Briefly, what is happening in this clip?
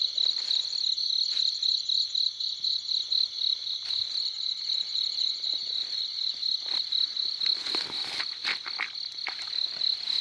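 A dense chorus of night insects chirping in a steady, fast-pulsing high trill. Grass rustles against the body or microphone a few times.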